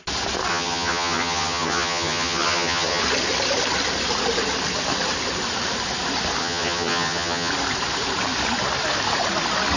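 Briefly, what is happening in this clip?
Water running steadily along a wooden log flume and trickling from its spouts into stone troughs.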